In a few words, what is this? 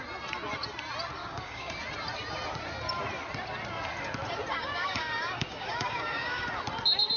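voices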